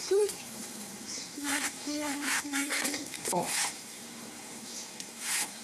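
Brinjal (eggplant) being sliced against an upright curved bonti blade: a series of crisp cuts at irregular intervals.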